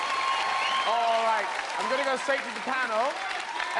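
Studio audience applauding and cheering, with individual voices shouting out over the steady clapping.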